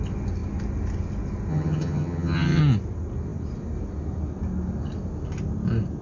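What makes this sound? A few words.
human hum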